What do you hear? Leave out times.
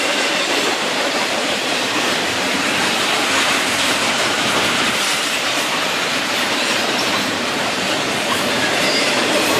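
Double-stack intermodal freight train's loaded well cars rolling past: a steady noise of steel wheels on the rails.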